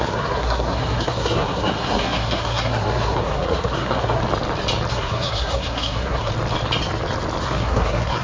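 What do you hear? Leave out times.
Turmeric coconut-milk gravy with snails bubbling at a steady simmer in a wok, with fine popping of bubbles over a steady low hum.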